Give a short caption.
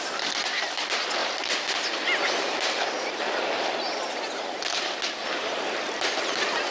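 Aerial fireworks shells bursting at a distance: irregular sharp bangs, some in quick clusters of two or three, over steady background noise.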